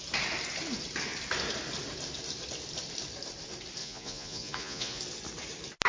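Water spraying out of the open end of a blue PVC water pipe and splattering onto a concrete floor, a steady hiss that surges a few times early on. The sound cuts off abruptly near the end.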